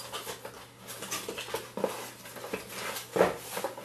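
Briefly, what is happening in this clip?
Hands rummaging in a cardboard box: packaging rustling and crinkling, with a few sharp knocks of cardboard.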